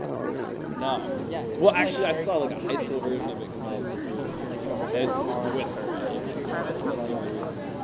New Paltz, NY, USA - Old Main Quad
The Old Main Quad at SUNY New Paltz is a place where many students and the public will relax and enjoy the outdoors. This recording was taken during a student run organization function called, "Fall Fest". The recording was taken using a Snowball condenser microphone with a sock over top to cut the wind. It was edited using Garage Band on a MacBook Pro.
October 2016